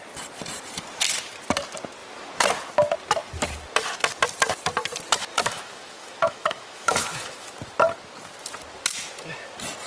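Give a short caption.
Dry birch branches being broken up for firewood: an irregular run of sharp cracks, snaps and knocks of wood, at times several in quick succession.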